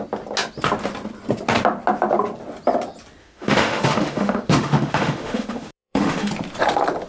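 Loose golf balls clattering against each other and into cardboard boxes as they are scooped up and dropped in, a dense run of quick clicks and rattles. The sound cuts out suddenly for a moment about five and a half seconds in.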